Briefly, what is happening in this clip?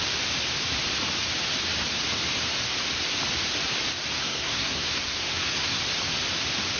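Light rain falling steadily: an even, unbroken hiss.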